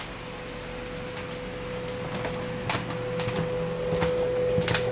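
A steady hum with a held tone that grows gradually louder, and a few sharp knocks about three and five seconds in, most likely footsteps of the person walking through the apartment with the camera.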